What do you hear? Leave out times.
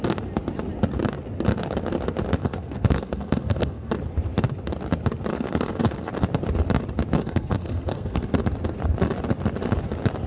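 Aerial fireworks shells bursting in a rapid, unbroken barrage.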